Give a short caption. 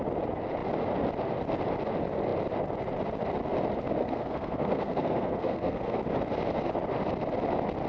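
Steady wind rushing over the microphone of a rider-mounted camera on a galloping horse, an even roar with no breaks.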